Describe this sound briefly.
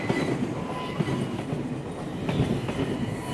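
Container freight train rolling past close by.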